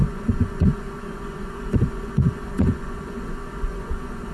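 Computer keyboard keystrokes: about five separate dull thumps, bunched in the first three seconds, over a steady faint hum.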